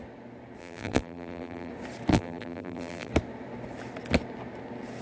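Weiss Schwarz trading cards being flipped through one by one in the hand, each card giving a sharp click, about one a second, over a steady low hum.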